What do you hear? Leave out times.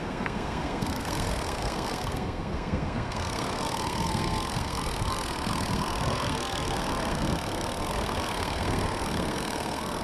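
Ocean surf washing up a sandy beach, with wind buffeting the microphone in a steady low rumble.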